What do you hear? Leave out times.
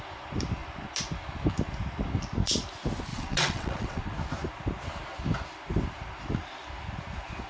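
Handling sounds of a black elastic running waist belt with a plastic buckle being moved about on a wooden table: dull knocks and rustling throughout.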